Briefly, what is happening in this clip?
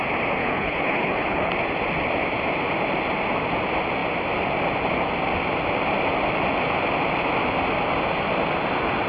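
Waterfall pouring onto rocks, a steady, unbroken rush of water.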